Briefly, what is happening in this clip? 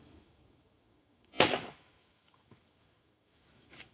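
A hatchet chopping dry dead wood poles.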